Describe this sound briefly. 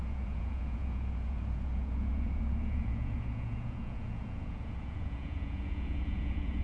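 A deep, continuous low rumble that swells and eases in slow waves, with a faint high tone held above it.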